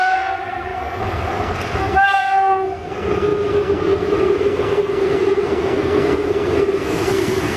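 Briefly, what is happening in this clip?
VL11 electric locomotive hauling a freight train.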